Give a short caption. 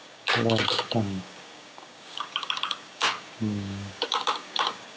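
Typing on a computer keyboard: irregular runs of keystroke clicks as code is entered, with short spoken words between them.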